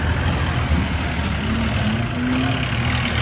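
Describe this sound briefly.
A modified car's engine revving hard several times in quick succession, the pitch swinging up and down.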